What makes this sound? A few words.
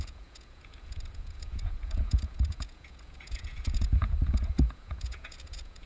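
trampoline bouncing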